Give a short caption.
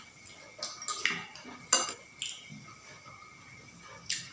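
Metal spoons clinking and scraping against ceramic soup bowls and steel plates during a meal.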